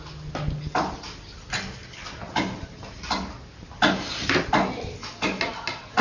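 Soft, scattered taps and short scrapes of a plastic ruler being set down and moved and of a hand marking lines on cloth over a wooden tabletop.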